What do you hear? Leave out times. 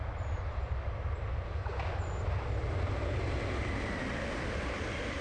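Electric multiple-unit passenger trains running on the line.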